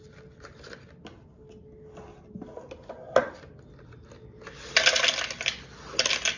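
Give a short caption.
Cardboard product boxes handled and set down on a stone countertop: scattered taps and knocks.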